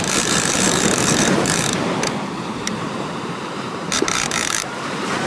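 Conventional fishing reel being cranked by hand, its gears whirring and clicking. The cranking stops about one and a half seconds in, with a couple of short spurts of reeling later on.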